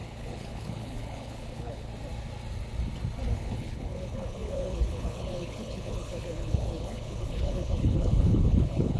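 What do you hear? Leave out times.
An engine running steadily at idle, under indistinct voices of the rescue crew.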